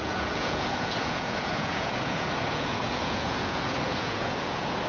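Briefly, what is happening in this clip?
City street traffic noise.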